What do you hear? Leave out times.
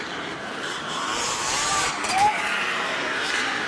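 Several off-road enduro motorcycles revving and running through a dirt corner one after another.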